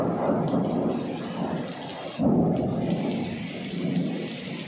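Heavy rain from a cyclonic storm pouring down, with a loud low rumble that sets in suddenly at the start and surges again about two and a half seconds in.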